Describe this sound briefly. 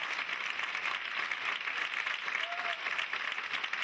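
Theatre audience applauding.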